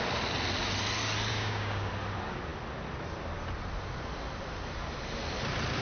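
Street traffic: a vehicle engine humming low for the first couple of seconds, then a steady wash of road noise from passing traffic.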